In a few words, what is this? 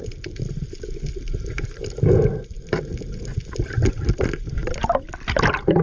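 underwater water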